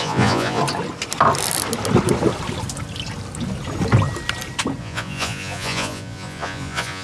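Seawater lapping and splashing against a boat's hull, with scattered sharp clicks and knocks and a louder surge about a second in.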